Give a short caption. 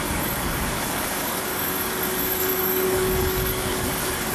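Street traffic: a vehicle running close by with a steady hum.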